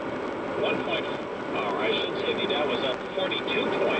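Radio news speech from a car radio playing inside a moving car, over steady road noise.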